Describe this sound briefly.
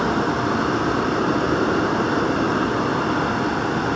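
Daegu Metro Line 2 subway train running through a tunnel: a steady rumble and hiss of wheels on rail.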